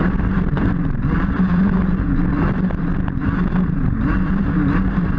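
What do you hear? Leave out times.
Losi DBXL 1/5-scale buggy's 29cc two-stroke petrol engine running hard, heard from a camera mounted on the buggy, its pitch rising and falling with the throttle.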